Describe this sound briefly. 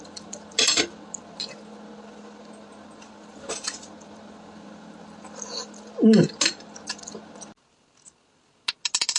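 Metal cutlery clicking and scraping against a plate and the beef shank, with a few separate clicks.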